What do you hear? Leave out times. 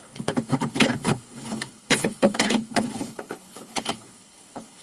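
Clicks and knocks of a small metal key turning the fitting that draws two kayak sections together inside the hull, with hands rubbing and handling the parts. This is the final tightening with the key, needed because the fitting is too hard to turn by hand where the hull narrows.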